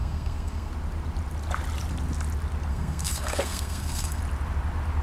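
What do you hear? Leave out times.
Water splashing and sloshing at the bank as a hooked roach is drawn in to the landing net, over a steady low rumble. A few short high chirps sound here and there.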